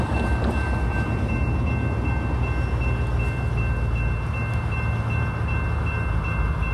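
Steady low rumble of a diesel freight locomotive approaching from a distance, with a few faint, thin, steady high tones above it.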